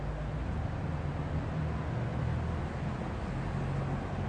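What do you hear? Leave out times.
Steady rushing noise of a thunderstorm over a city.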